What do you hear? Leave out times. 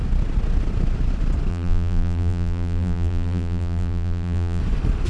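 Wind rushing over the microphone with the Yamaha Tracer 7's parallel-twin engine running steadily underneath while the motorcycle cruises in fifth gear.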